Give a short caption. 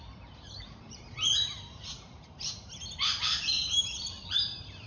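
A chorus of many wild birds chirping and calling at once: a steady din of high chirps.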